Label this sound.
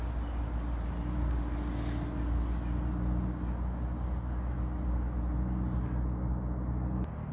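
car engine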